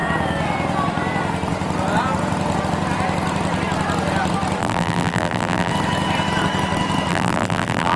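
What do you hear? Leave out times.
A pickup truck's engine running low and steady as it tows a float slowly past, under the chatter of a crowd of voices.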